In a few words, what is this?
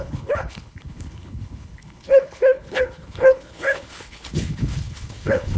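dog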